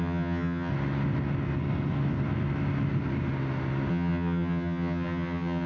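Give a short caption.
Small belt-drive (CVT) motor scooter's engine running steadily at cruising speed, heard on board while riding, under a constant rush of noise.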